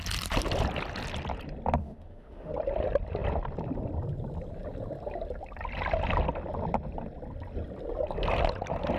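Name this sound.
waves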